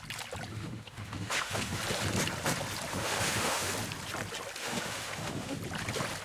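Lemon sharks splashing and thrashing at the water surface as they strike at bait hung on a line, with wind buffeting the microphone. The noise swells loudest around the middle.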